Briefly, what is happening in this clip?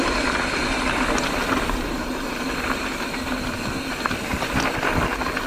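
Mountain bike rolling along a dirt trail: steady tyre and rushing wind noise.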